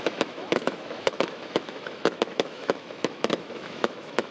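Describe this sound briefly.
Aerial fireworks display.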